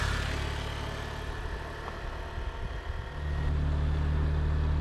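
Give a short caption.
A few clicks and a key jangle.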